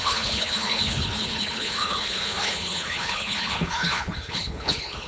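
Children's voices calling out in the distance, no words made out, over a low steady hum and a low rumble.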